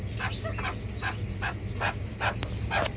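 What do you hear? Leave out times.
Partridges calling.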